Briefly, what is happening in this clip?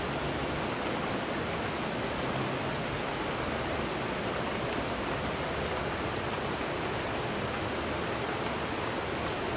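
Steady rain falling outdoors, an even, unbroken hiss that does not change in level.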